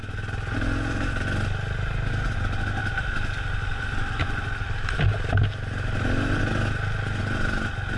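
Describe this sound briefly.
Enduro dirt bike's engine running on a rough forest trail, the throttle easing off and opening again a couple of times. Sharp knocks and clatter come now and then as the bike rides over the rutted ground.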